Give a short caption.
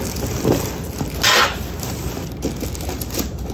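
Paper and plastic packaging rustling and crinkling as a handbag in a cloth dust bag is lifted out of a paper shopping bag and unwrapped. Irregular crackles run throughout.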